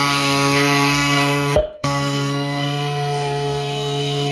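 Small gas engine of a handheld ice auger running steady at high revs while drilling through lake ice. It breaks off briefly about two seconds in and then carries on at the same pitch.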